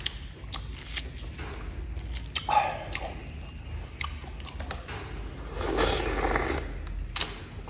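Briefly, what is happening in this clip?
Close-up eating sounds: chewing, biting and crunching food.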